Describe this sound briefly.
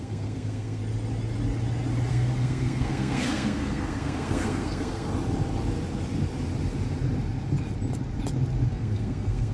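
Car driving, heard from inside the cabin: a steady low engine and road rumble.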